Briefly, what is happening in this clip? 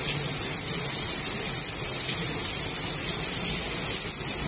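Steady rain falling on a flooded street and puddles.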